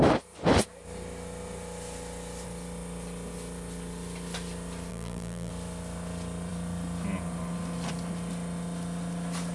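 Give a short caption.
Steady two-tone electrical hum inside a rubber-tyred automated tram car.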